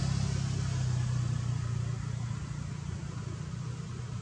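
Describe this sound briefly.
A motor vehicle driving past.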